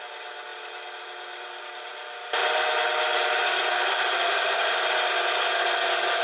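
Electric stand mixer running steadily, its flat beater working softened butter and brown sugar in a stainless steel bowl. A little under two and a half seconds in, it is switched up to a higher speed and runs much louder.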